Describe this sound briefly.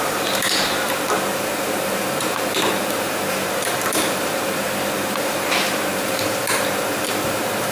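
Light, irregular clicks and taps of a plastic hook tool and rubber bands against the clear plastic pegs of a Rainbow Loom as bands are hooked off and looped forward.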